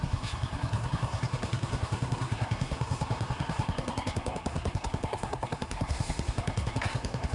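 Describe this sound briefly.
Yamaha LC135's single-cylinder four-stroke engine idling through an aftermarket UMA Racing exhaust, heard at the muffler tip as a steady, fast chug of exhaust pulses.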